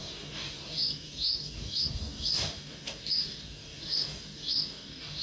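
A small bird chirping a short high note over and over, about two to three times a second, with a few faint clicks underneath.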